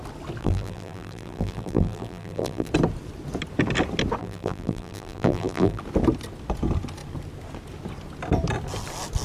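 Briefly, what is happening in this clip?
Water lapping and sloshing against a kayak's hull, with scattered knocks and taps of gear on the hull.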